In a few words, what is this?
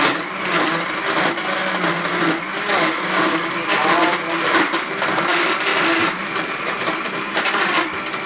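blender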